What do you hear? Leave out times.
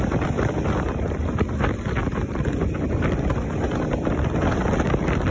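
Honda Africa Twin adventure motorcycle riding along a dirt road, its engine running steadily under heavy wind noise on the microphone.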